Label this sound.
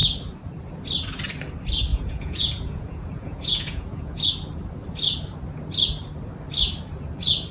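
bird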